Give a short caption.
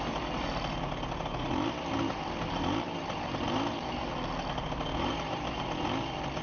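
Simson S50 B2 moped's 50 cc single-cylinder two-stroke engine, its revs falling and rising in several sweeps as the bike slows down.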